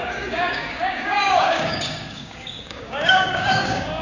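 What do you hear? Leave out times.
Futsal game in a gymnasium: players and spectators calling out in voices too indistinct to make out words, with occasional sharp thuds of the ball being kicked and hitting the hardwood floor.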